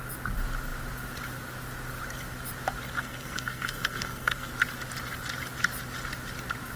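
Water sloshing and splashing in a plastic gold pan as it is swirled and dipped in a tub of water, with a run of small splashes and ticks in the middle. A faint steady hum runs underneath.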